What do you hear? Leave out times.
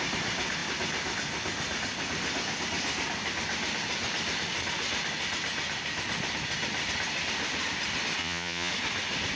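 Loaded coal freight train hauled by an Indian Railways WAG-7 electric locomotive, passing close by.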